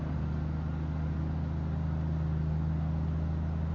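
Engine of an old six-wheel army-style truck loaded with logs, running steadily at an even pitch.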